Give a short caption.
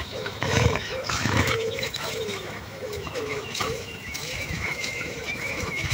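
Dogs play-fighting, with faint, repeated short growls and grumbles and scuffling in the dirt.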